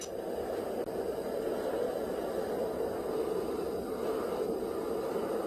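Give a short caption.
Gas forge burner running with a loud, steady rushing of flame while a 440C stainless steel knife blade heats inside it for hardening.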